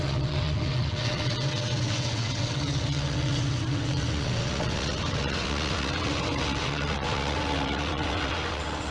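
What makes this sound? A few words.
train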